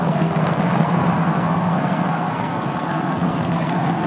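SpaceX Super Heavy booster's Raptor engines firing in the landing burn, down to three engines for the tower catch: a steady, low, noisy rumble.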